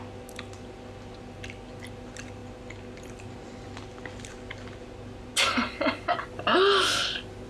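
Wet, close-up chewing and lip-smacking of someone eating profiteroles, faint clicks scattered throughout. About five seconds in, a much louder burst of sound with a person's short laugh.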